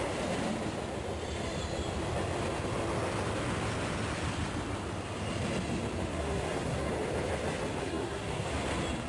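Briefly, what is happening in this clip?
Freight train passing close by.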